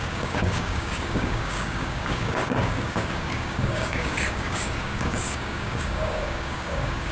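Puppy scrabbling and rolling on a fabric dog bed: scattered scratching and rustling of paws and body on the cloth, with one louder knock about a third of the way in.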